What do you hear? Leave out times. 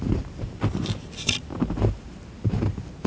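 A person moving about in snow and handling skis: irregular low thuds and shuffling.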